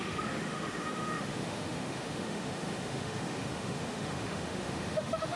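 Steady loud rushing of water flowing over the rocks of a jungle stream bed.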